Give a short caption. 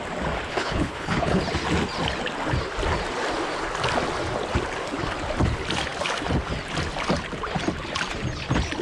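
Fast river water rushing and splashing around a kayak's hull through a riffle, with scattered splashes and clicks.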